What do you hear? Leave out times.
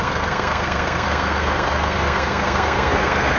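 Fire engine idling.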